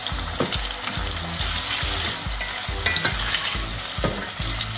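Sliced onion sizzling in hot olive oil in a stainless steel pot, stirred with a wooden spatula that scrapes the pot now and then. The onion is being sweated soft in the oil.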